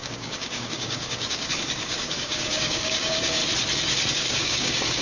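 Flour and icing sugar being sifted through a fine mesh sieve: a soft, quick, even rasping that grows steadily louder.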